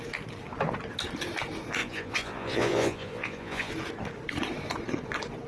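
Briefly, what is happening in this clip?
Fast eating of dahi vada: metal spoons scraping and tapping on paper plates and soft, wet chewing, in quick irregular clicks.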